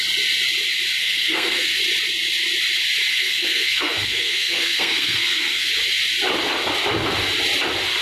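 Caterpillar 320B hydraulic excavator demolishing a brick and concrete building: a steady hiss with knocks as concrete and brick break and fall. From about six and a half seconds in, debris falls more heavily with a low rumble.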